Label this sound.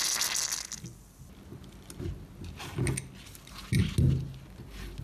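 spray can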